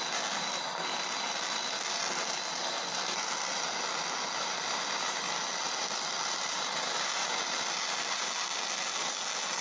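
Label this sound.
torch flame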